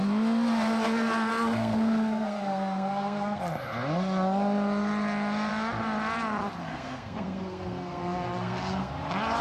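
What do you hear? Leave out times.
Rally car engine running hard. Its pitch drops and climbs again several times.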